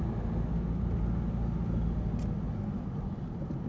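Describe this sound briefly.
A car pulling away and driving on.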